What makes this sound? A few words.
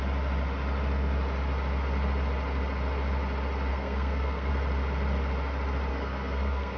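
car engine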